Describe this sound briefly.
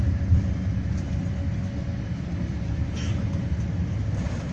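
Low rumble inside the cabin of a Boeing 787 on its landing rollout, engine and wheel noise together, growing gradually quieter as the airliner slows.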